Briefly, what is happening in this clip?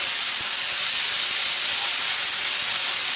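Peeled prawns sizzling steadily in sesame oil on a hot steel griddle plate over a charcoal fire as they are spread around the plate.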